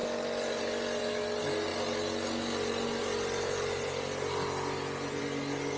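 Steady drone of idling and running vehicle engines in street traffic, with a lower engine hum joining about one and a half seconds in.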